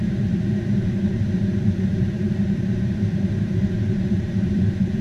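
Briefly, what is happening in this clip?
Steady low in-flight rumble of a KC-10 Extender tanker, heard from inside at the boom operator's window during aerial refueling, with a faint steady whine above it.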